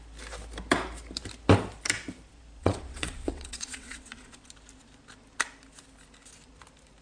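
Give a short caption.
Scattered clicks and knocks of hard plastic parts being handled and fitted together while a DeWalt cordless drill is reassembled.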